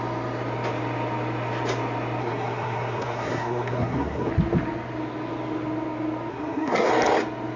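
Pen plotter plotting a spectrum-analyzer trace sent over HP-IB: a steady hum with a few sharp clicks and soft thumps, then a short loud rushing burst about six and a half seconds in.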